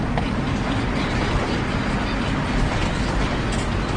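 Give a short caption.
Steady road and tyre noise of a car driving over a slushy, snow-covered road, heard from inside the cabin.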